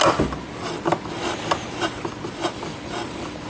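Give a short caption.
Screwdriver turning a small screw in a stainless-steel machine housing to loosen it.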